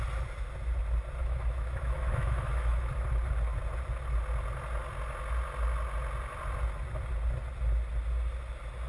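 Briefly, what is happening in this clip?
Road noise from under a moving Jeep Liberty (KJ) CRD: a steady low rumble of tyres and driveline with a hiss of air and road over it.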